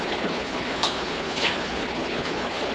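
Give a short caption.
A steady rushing background noise, with a few short metallic clicks and scrapes as a ratchet and socket work a spark plug out of a Chrysler 440 V8's cylinder head.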